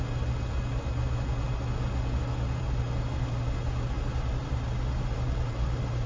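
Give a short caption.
Steady flight-deck noise of a Boeing 727-100F in the climb: the drone of its three JT8D turbofans and the rush of air over the cockpit. It is loud and unchanging, strongest at the low end with an even hiss above.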